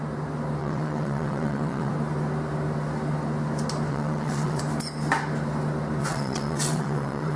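Steady hum of a running motor with a constant low tone. A few light clicks and taps of metal engine parts being handled come about four to seven seconds in.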